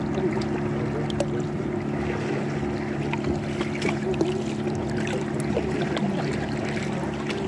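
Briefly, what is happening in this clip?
Choppy lake water lapping and splashing against shoreline rocks, with small irregular splashes over a steady low hum.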